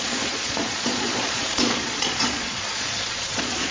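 Sliced onions and green chillies sizzling in hot oil in a metal kadhai, being sautéed while a steel spoon stirs them. The spoon clicks against the pan a few times a little under two seconds in.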